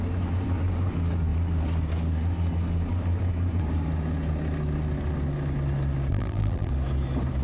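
Sherp all-terrain vehicle's diesel engine running steadily under way, heard loud inside the cab. A thin high whine joins in about five and a half seconds in.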